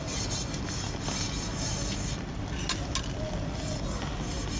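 A bristle brush swished back and forth across a hot plate, spreading cooking oil in repeated strokes, with two sharp clicks about three seconds in.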